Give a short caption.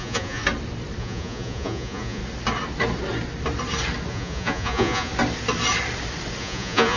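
Two metal spatulas scraping and clacking on the steel top of a Blackstone flat-top griddle as they chop and turn ground beef, with irregular sharp clacks over a steady sizzle of the meat simmering in a little water and taco seasoning.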